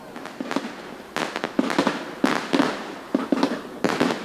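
Fireworks going off: a run of sharp bangs and crackles, sparse at first and coming thick and fast in clusters from about a second in.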